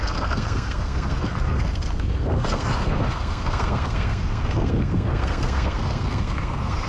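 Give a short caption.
Wind buffeting an action camera's microphone as a downhill mountain bike rides fast down a rocky dirt trail. Frequent knocks and rattles from the bike and tyres come through as it hits rocks and bumps.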